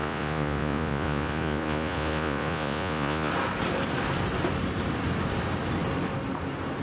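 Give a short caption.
CAT 336E hydraulic excavator's diesel engine running steadily under load while its demolition crusher jaw breaks a concrete wall.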